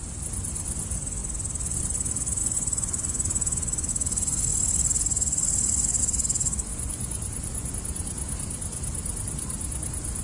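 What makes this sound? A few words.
insects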